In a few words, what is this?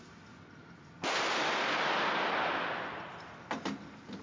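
gunshot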